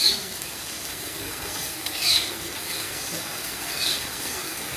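A bird calling: three short, falling calls about two seconds apart, over a faint steady outdoor hiss.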